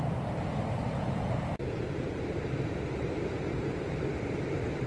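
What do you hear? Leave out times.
Steady rushing of the river Borzhava's water spilling through the weir sluices.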